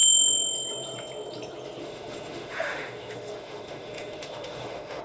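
A single sudden bright metallic ring, a few clear high tones that fade away over about a second and a half, followed by a faint steady low hum.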